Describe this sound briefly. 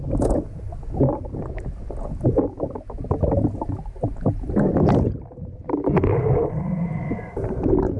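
Water sloshing and gurgling, with irregular splashes as a snorkeller moves through shallow water, heard muffled through a waterproof camera housing held at and below the surface.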